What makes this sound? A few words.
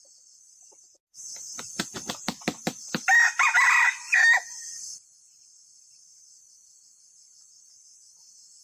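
rooster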